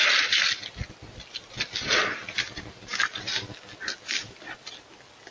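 Rustling and crunching of an American black bear's steps in dry forest litter close to the camera, in uneven bursts, with a sharp snap about four seconds in.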